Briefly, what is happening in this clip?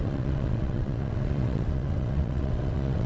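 2021 Yamaha MT-07's 689 cc parallel-twin engine, through a Mivv GP Pro aftermarket exhaust, running steadily at an even cruising speed.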